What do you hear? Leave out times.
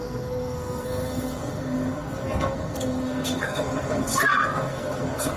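Tracked CAT excavator running, a steady whine over the engine as the boom and tiltrotator bucket move.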